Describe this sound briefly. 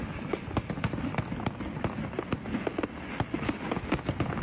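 New Year fireworks going off: many rapid, irregular cracks and pops over a steady low rumble.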